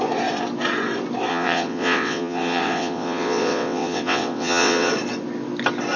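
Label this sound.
stirring pan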